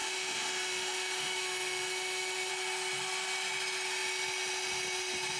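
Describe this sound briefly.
CNC router spindle running with a steady high whine while a straight-flute end mill cuts pockets in beech wood.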